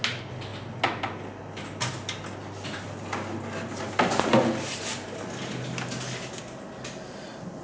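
Scattered clicks and knocks of network cables and a small firewall unit being handled and moved on a desk, with the loudest cluster about halfway through.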